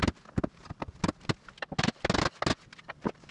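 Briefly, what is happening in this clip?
Irregular wooden knocks and clatter of mahogany door rails and stiles being worked together as tenons are seated in their mortises during a dry fit.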